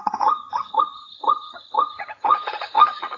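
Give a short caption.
White-breasted waterhen calls repeated over and over.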